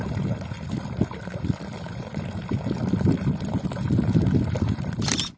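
Water pouring and splashing from a village spring fountain into its long stone trough, a steady rushing splash that cuts off suddenly near the end.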